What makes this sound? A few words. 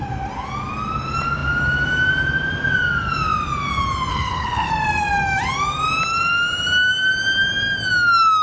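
fire engine siren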